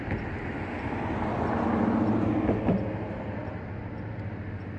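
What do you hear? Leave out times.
Vehicles passing one after another, each swelling and fading, over steady background traffic and rail noise, with a few sharp clicks.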